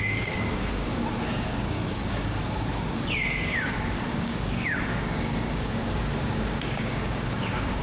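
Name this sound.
animal call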